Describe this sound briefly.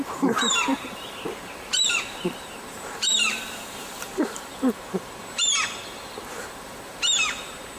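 Common gulls calling overhead.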